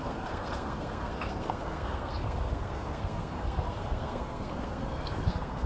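Sea water washing against shoreline rocks: a steady wash with a few faint ticks.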